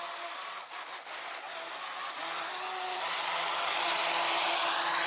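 Radio-controlled speedboat running fast across the water: the whine of its motor and the hiss of its hull and spray grow steadily louder as it closes in, loudest about four and a half seconds in as it passes close by.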